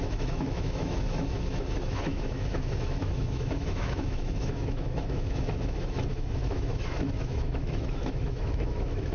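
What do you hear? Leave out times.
Steady running rumble of North Shore Line interurban electric car 749, heard from inside the car, with wheels clicking over rail joints.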